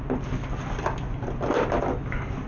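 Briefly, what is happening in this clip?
A plastic takeaway food container being handled and food served from it onto a plate.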